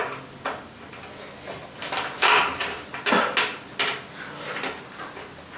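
Irregular clicks, knocks and rustles of hands working a cable through a PC case, with one sharper knock about halfway through, as the front-panel HD audio cable is routed down to its motherboard header.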